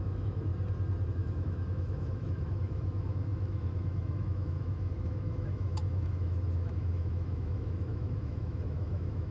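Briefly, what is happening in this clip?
Steady cabin rumble inside an Airbus A220 from a window seat: its Pratt & Whitney geared turbofan engines and the airflow drone at a constant pitch, with a faint steady whine above the low roar.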